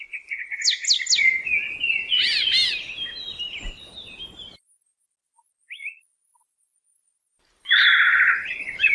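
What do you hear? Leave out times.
Songbird chirping and warbling in separate phrases.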